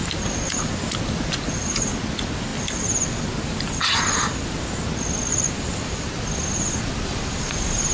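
Wet smacking clicks of someone chewing with the mouth close to the microphone, two or three a second, stopping about three seconds in, with a short rustle about four seconds in. Behind it an insect chirps in short high trills about once a second.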